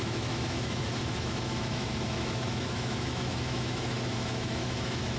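Cessna 172's piston engine and propeller running steadily in flight, heard inside the cabin: an even low hum under a broad rushing noise.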